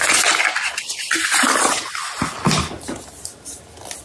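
Cardboard box being opened and handled: rustling, scraping and a few light clicks as the flaps are worked and a plastic bottle is drawn out. It stops about three seconds in.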